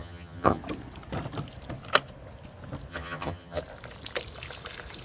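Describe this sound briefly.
Shallow stream water splashing and trickling as a plastic-bottle fish trap is handled among rocks.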